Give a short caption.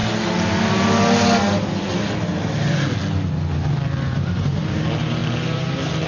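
A pack of small compact race cars running flat out on a dirt oval under the green flag, their engines revving and rising in pitch.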